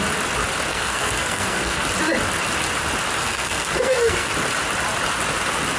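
Steady rain falling, with a sharp knock about two seconds in and another near the end, and a brief voice-like sound around three and a half seconds in.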